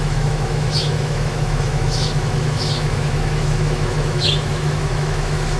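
Steady low machinery rumble with a faint hum, and a small bird giving short, high, falling chirps about once a second over it.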